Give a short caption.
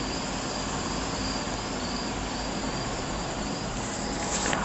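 Crickets trilling faintly over steady background hiss.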